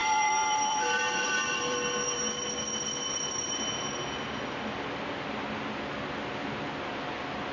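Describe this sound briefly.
Altar bells rung at the elevation of the host.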